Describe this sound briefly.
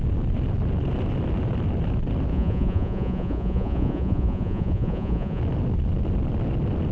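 Loud, steady low rumble of strong wind buffeting the camera's microphone.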